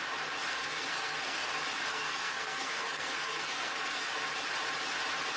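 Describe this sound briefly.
Power Wheels ride-on toy car's electric motors and plastic gearboxes whirring steadily at full power as its wheels spin in place in a burnout.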